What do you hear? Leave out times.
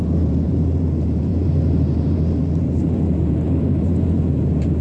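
Steady low rumble of an airliner cabin in flight: jet engine and airflow noise heard from inside the plane.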